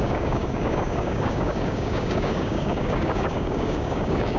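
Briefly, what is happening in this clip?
Wind buffeting the microphone over the steady rolling rumble of a Wiegand coaster kart running on its rails, with occasional rattles.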